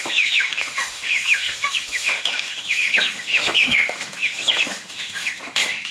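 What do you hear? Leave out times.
A flock of young chicks, mostly Cornish cross broilers, peeping without pause as they feed, many short falling chirps overlapping.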